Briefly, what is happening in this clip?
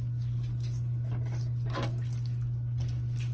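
Hands rubbing and patting a seasoned raw catfish fillet, making soft wet squishing and patting sounds.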